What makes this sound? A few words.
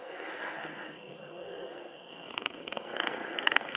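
zoom motor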